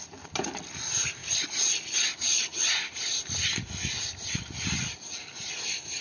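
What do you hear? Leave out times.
Stiff plastic hand brush scrubbing a wet wool carpet in quick, even back-and-forth strokes.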